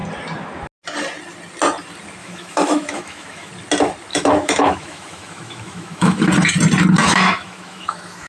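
Steel slotted spoon and spatula clinking and scraping against a steel kadai and plate in a series of sharp clatters, with a denser run of clatter about two-thirds of the way through, as fried vadai are lifted out of the oil and served.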